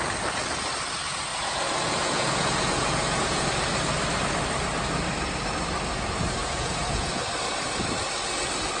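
John Deere 8330 tractor's six-cylinder diesel engine idling steadily. Wind buffets the microphone briefly near the start.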